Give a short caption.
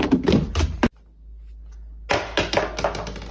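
Kitchen items and food packaging being handled in four bursts of clattering, knocking and crackling, with pauses between.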